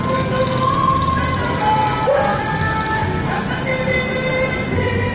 San Francisco, Biñan, Laguna, Filippinerna - Home-karaoke and neighbourhood sunday evening
There is a home-karaoke party in the neighbourhood. People pass by by walking, in tricycles and in cars by the balcony from where I captured these sounds on a sunday evening. WLD 2016
Biñan, Laguna, Philippines, 17 July 2016